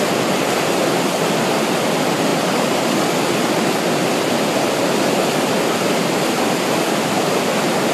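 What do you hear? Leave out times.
Steady rushing of whitewater from a river standing wave.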